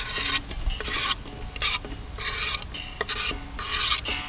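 Knife blade scraping chopped spring onions across a wooden cutting board and into a stainless steel bowl, in short rasping strokes about once a second.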